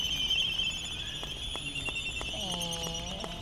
United States Minor Outlying Islands - Laysan albatross dancing ...
Laysan dancing ... Sand Island ... Midway Atoll ... open lavaier mics on mini tripod ... background noise and voices ...